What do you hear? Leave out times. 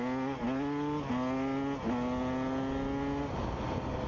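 Dirt bike engine heard from the rider's seat, revving up and down as the rider shifts gears at speed.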